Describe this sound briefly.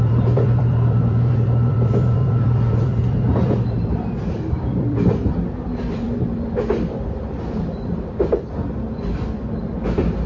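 Moka Railway diesel railcar running, heard from inside the car: a steady low engine drone with wheels clicking over rail joints.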